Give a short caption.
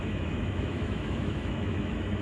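Jewelry laser welding machine running: a steady hum and hiss with a few faint, high, unchanging tones over it.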